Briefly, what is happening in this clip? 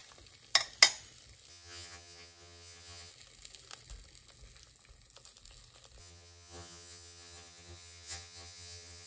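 Metal fork clinking and scraping against a slow-cooker pot while pieces of squirrel meat are turned in it.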